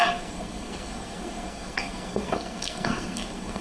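A man sipping a long drink from a glass and swallowing: a short sip right at the start, then a few faint mouth clicks as he swallows.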